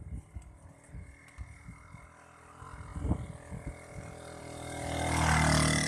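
A small motorcycle overtakes, its engine growing louder for a couple of seconds, loudest about five and a half seconds in, then fading as it pulls ahead. Before it, low irregular thumps.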